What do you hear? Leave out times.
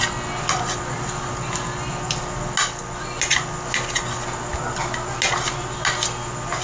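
Metal cutlery clicking and scraping against a ceramic plate while cutting ripe mango halves.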